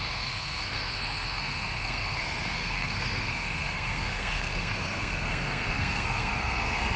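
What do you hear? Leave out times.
Crickets chirping at dusk.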